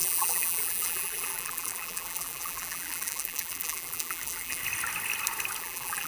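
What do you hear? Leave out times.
Underwater sound on a scuba dive.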